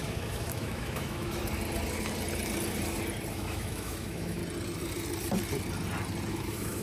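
Rough-terrain forklift's diesel engine running steadily as it carries a portable cabin off the lorry. One sharp knock comes a little over halfway through.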